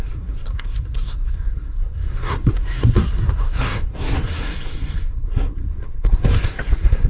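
Hands and a wrench working on cables and terminal connections at a battery bank: scattered small scrapes, rubs and clicks of metal and wire being handled, over a steady low rumble.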